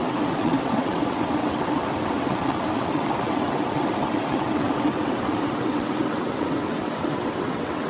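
Creek water running over rocks: a steady rushing with no breaks.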